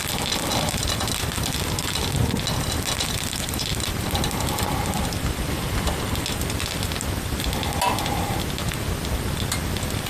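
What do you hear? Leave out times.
Frozen shrimp shumai sizzling faintly on an electric hot plate as their bottoms crisp.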